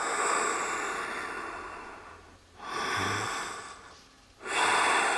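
Heavy human breathing: three long, noisy breaths, each starting suddenly and fading away, the first the longest.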